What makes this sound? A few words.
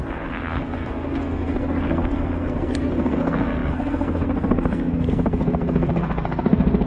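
engine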